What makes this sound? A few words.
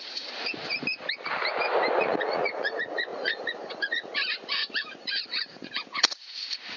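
coyote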